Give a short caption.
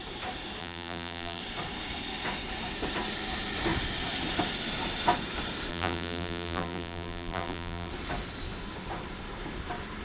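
Steam tank locomotive coming into the station with a rake of coaches.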